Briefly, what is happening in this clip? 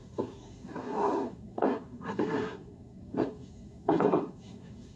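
Ceramic and glass gongfu teaware (gaiwan, lid, glass pitcher and cups) clinking and knocking as the pieces are handled and set down on a tabletop, in a dozen or so separate sharp clinks.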